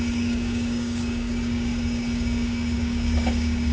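A steady hum at one constant pitch with a low rumble beneath it, unchanging throughout, with no distinct knocks or scrapes.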